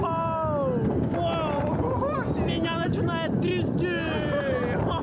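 Riders on a spinning thrill ride yelling and crying out, several voices overlapping in long falling cries, over a steady low rumble of wind on the onboard microphone.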